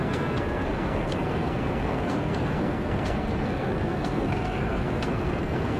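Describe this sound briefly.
Sportbike at high speed in sixth gear, heavy steady wind rush with a faint engine note underneath and a few faint scattered ticks.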